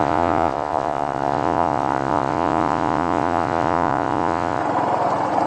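Motorcycle engine running steadily at low speed while being ridden, heard fairly quietly; its level dips slightly about half a second in.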